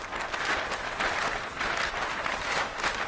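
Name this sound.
paper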